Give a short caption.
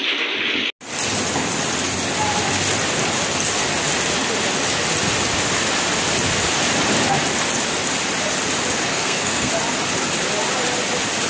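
Heavy rain falling, a steady hiss of rain on roofs and wet ground. It breaks off briefly at three cuts.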